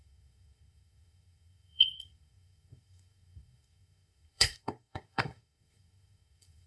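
Handling of wire snips and wire-stemmed artificial flowers: a short clink with a brief ring about two seconds in, then a quick run of four sharp clicks about a second apart or less, near the five-second mark.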